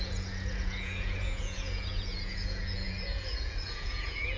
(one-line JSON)
{"title": "Dawn Chorus with Fog Horns at Sea", "latitude": "51.79", "longitude": "1.04", "altitude": "11", "timezone": "GMT+1"}